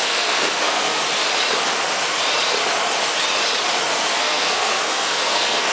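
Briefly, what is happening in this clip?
Automatic flute laminating machine for corrugated board running steadily.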